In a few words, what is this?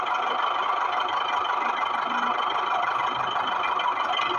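engine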